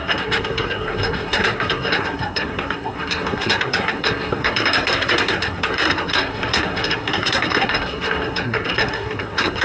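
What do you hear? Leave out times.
Wooden suspension footbridge creaking and clicking under footsteps.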